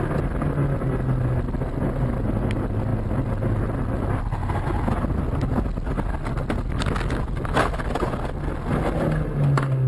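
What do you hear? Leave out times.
Car engine and road noise heard from inside a moving car, with a steady engine hum.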